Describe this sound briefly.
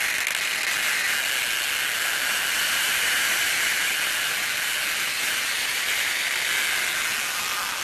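Silage bale wrapper running, its stretch film pulled through the prestretch rollers onto the turning bale.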